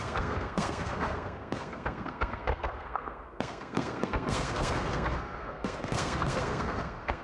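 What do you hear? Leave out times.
Aerial firework shells bursting in a rapid barrage, one sharp boom after another with the echoes running together.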